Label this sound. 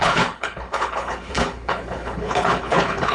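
dog puzzle toy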